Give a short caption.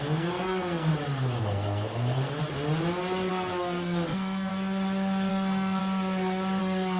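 Sawmill log saw cutting through timber, a dense rapid rasping.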